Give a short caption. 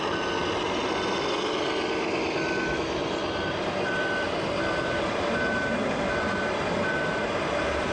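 Reversing warning beeper of an RC model truck's sound module.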